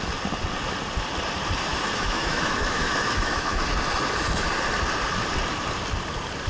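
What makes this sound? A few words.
waves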